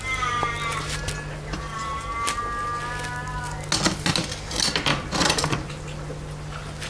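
Two drawn-out, wavering animal calls, each a second or two long and sliding slightly down in pitch. These are followed about halfway through by a cluster of knocks and clatter as a small solar panel is propped against a metal fence railing.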